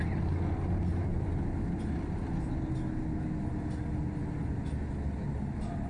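Cabin noise inside a MAN A85 18.280 bus on the move: the steady low drone of its MAN D0836 six-cylinder diesel mixed with road and tyre noise. A fainter steady hum eases off about two and a half seconds in, and a brief sharp sound comes near the end.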